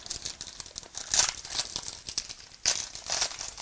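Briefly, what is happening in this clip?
Gold foil trading-card pack wrapper being torn open and crinkled by hand.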